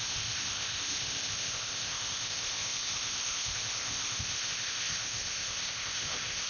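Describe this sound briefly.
Food sizzling steadily as it fries in a pan.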